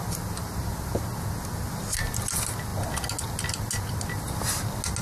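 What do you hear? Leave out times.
Precision knife cutting through thick heat-shrink tubing around an LED lamp's driver board.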